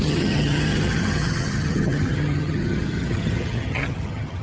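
A motor vehicle's engine running close by, louder in the first half, with a sharp low thump about two seconds in.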